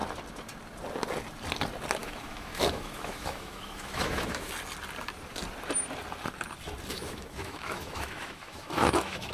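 Mercedes G-Class crawling slowly over rocks and loose gravel, its engine running low under irregular crunches and cracks of stones under the tyres. A louder crunch comes near the end.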